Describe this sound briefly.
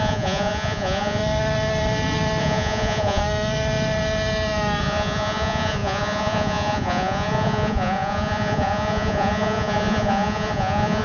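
Small pit bike engine held near the top of its revs in a burnout, the pitch dipping briefly and climbing back again and again.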